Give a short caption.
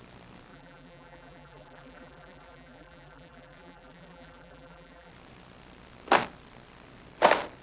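Three short, sharp rustles of paper sheets being handled.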